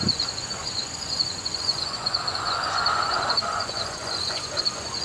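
Steady, rapidly pulsing chirring of insects. A soft rushing noise swells and fades in the middle, and there are a couple of light knocks right at the start.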